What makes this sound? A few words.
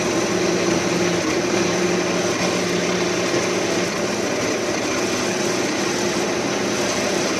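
scroll saw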